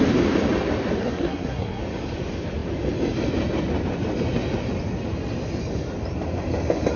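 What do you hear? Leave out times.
Mixed freight train rolling past close by.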